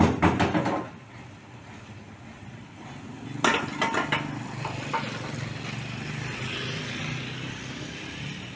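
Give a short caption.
Metal clanking and knocking from the steel-and-plank loading ramps of a self-loader trailer being handled.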